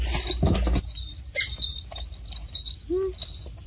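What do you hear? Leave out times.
Baby macaques giving a few short squeaky calls that rise and fall in pitch, spread through the clip.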